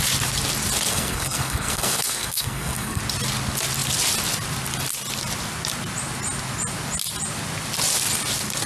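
Dry fallen leaves rustling and crunching as a person walks through them and picks up dry twigs, with several sharp cracks of twigs snapping or knocking together.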